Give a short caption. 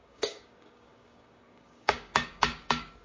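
Hammer blows on a screwdriver driven against a core (freeze) plug in a cast-iron small-block Chevy engine block, each strike ringing briefly in the metal. The blows come irregularly.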